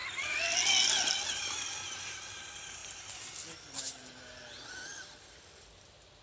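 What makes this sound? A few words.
RC truck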